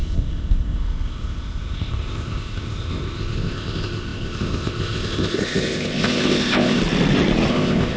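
Radio-controlled model airplane landing on a gravel strip: its motor grows louder as it comes in, a sharp knock about six and a half seconds in as it touches down, then its wheels rolling on gravel. Wind on the microphone throughout.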